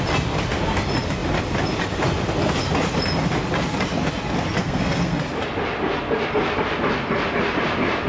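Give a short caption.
Freight cars rolling past with the clickety-clack of wheels over rail joints.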